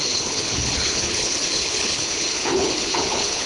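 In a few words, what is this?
insects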